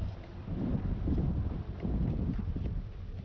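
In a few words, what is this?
teapot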